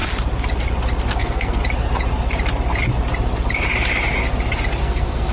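Semi-truck's diesel engine idling, a steady low rumble heard inside the cab, with a faint quick ticking over it. There is a brief rustle at the start and a single knock about three seconds in.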